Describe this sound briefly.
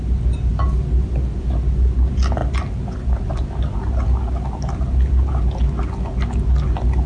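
Wooden spoon stirring whole-wheat flour into a wet dough mixture in a bowl: irregular soft, wet clicks and scrapes, over a low steady hum.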